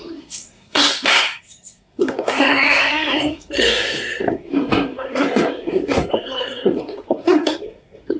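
Loose soil substrate being pushed and packed by hand inside a tall glass jar: gritty scraping and rustling with many short knocks against the glass, and two longer scrapes about two and three and a half seconds in.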